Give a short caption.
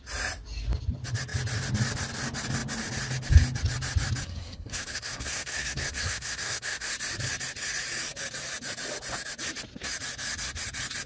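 Aerosol spray can spraying.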